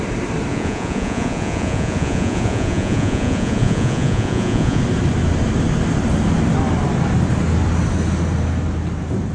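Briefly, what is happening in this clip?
Tokyo Metro 15000 series electric train pulling into the platform.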